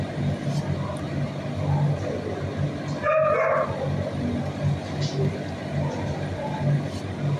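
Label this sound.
dog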